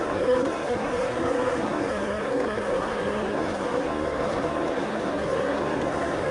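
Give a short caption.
Small two-stroke petrol engine of a 1/5-scale RC buggy, fitted with a finned MRCP cylinder head, idling loudly.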